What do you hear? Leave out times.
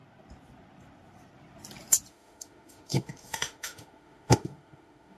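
Scattered clicks, taps and knocks from a small cardboard box and a handheld packing-tape dispenser being handled on a desk, as an order is packed into its shipping box.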